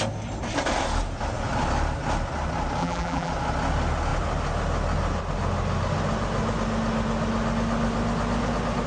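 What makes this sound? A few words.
diesel engine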